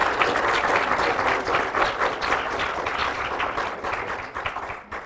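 Audience applauding, the clapping thinning and fading away until it stops near the end.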